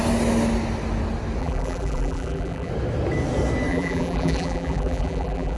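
Steady outdoor traffic rumble with wind noise. A short high beep comes about three seconds in, and a single click about a second later.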